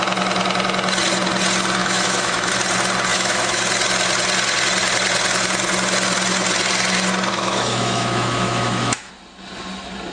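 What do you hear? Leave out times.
Drill press running with a large Forstner bit boring into a wooden block. The bit chatters because the cut overlaps an existing smaller hole.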